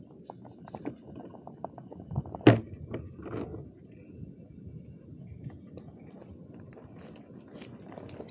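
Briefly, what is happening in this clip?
Steady high-pitched insect chorus with scattered light clicks and knocks over it.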